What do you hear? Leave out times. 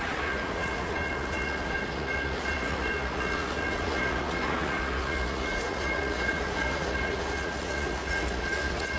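Grain hopper wagons of a broad-gauge freight train rolling past, a steady loud rumble of wheels on rail.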